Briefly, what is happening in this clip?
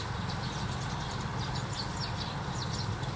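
A flock of Eurasian tree sparrows chirping in quick, short, high notes over a steady low rumble and a constant thin high tone.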